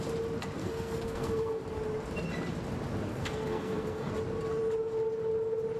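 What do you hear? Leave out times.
Maxon R49 subway flat cars rolling slowly past on the track, wheels rumbling over the rails with a few scattered clanks, under a steady whining tone.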